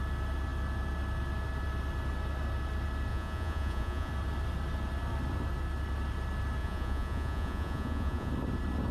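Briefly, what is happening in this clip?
Helicopter in flight, its rotor and turbine engine running steadily: a loud, constant low drone of the rotor blades with a thin, even whine of the turbine above it.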